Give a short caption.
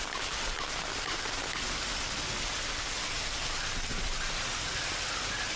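Steady rain falling, with a few short clicks early on and two louder low rumbles.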